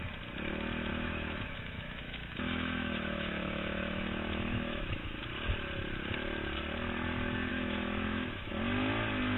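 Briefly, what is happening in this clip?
Dirt bike engine revving up and down again and again as the bike is ridden along a rough trail, heard from a helmet-mounted camera.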